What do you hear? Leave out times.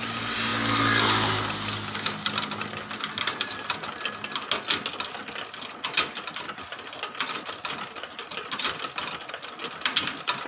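Motor-driven rotisserie spits turning on their toothed sprocket drive: a steady, fast mechanical clatter of clicks with a thin high whine underneath.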